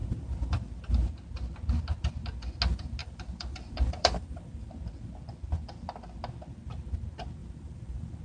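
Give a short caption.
Screwdriver turning screws in a fat PS3's metal chassis: a run of small irregular clicks and ticks of metal on metal.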